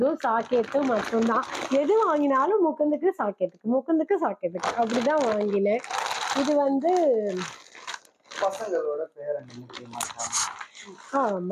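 A woman talking, with plastic bags and packaging crinkling and rustling as items are lifted out of a shopping bag; the talk and rustling ease off for a few seconds near the end.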